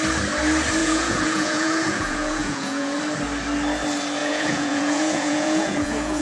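Nissan 240SX's RB20DET turbocharged straight-six held high in the revs through a drift, its engine note wavering only slightly, over the squeal and hiss of the rear tyres skidding sideways.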